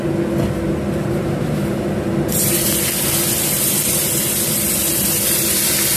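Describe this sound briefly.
Whole fish frying in hot oil in a frying pan.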